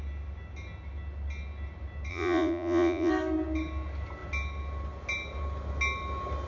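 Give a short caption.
Metra commuter train passing.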